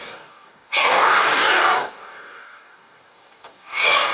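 A man blowing out hard breaths twice: a long, loud exhale about a second in and a shorter one near the end.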